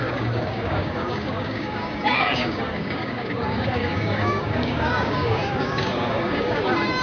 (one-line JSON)
{"title": "saint remy de provence, market and bells", "date": "2011-08-26 16:43:00", "description": "On a small square during the weekly market of the village. The sound of church bells and the dense crowded market atmosphere.\ninternational village scapes - topographic field recordings and social ambiences", "latitude": "43.79", "longitude": "4.83", "altitude": "61", "timezone": "Europe/Paris"}